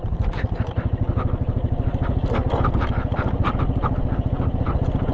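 Motorcycle engine running steadily, heard through a microphone inside the rider's helmet, with scattered short knocks and rattles as the bike rides over a bumpy, potholed dirt road.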